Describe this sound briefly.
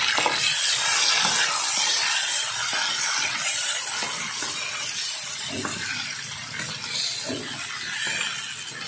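Tomato-and-chili sambal frying in a wok, a steady sizzling hiss, while a metal spoon stirs and scrapes against the pan with scattered clinks.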